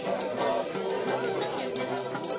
jantar em Trás-os-Montes
27 August 2010, 21:00